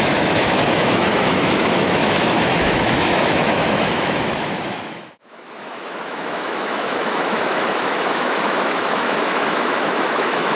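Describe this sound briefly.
River rapids rushing.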